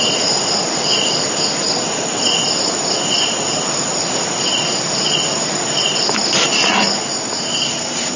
2017-02-08 Dumaguete 1115pm
Recorded with an iPhone in Dumaguete, Philippines. Evening ambiance in the suburbs, particularly of dogs.